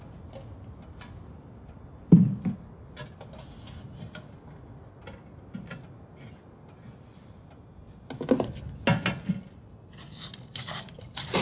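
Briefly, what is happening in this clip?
Glass and metal tableware knocking and clinking on a tray as a vodka bottle and shot glass are handled.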